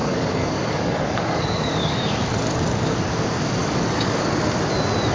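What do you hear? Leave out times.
Cat purring steadily, close to the microphone: a continuous rumble with fine rapid pulsing.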